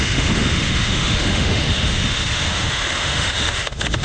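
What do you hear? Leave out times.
Milwaukee Hatchet cordless pruning saw running with a steady high whine as it cuts through an aspen limb.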